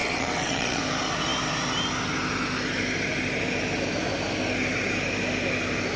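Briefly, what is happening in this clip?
Tractor diesel engines running steadily, with no break.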